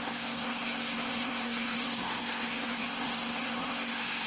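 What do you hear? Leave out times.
CNC spindle running with a small end mill cutting a metal plate: a steady machine hum with a constant tone, under a loud, even hiss from the air nozzles blowing on the cutter.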